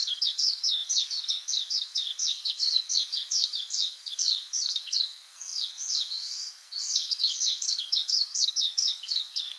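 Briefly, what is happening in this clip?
A songbird singing long, rapid trills of high, downward-sweeping notes in three bouts.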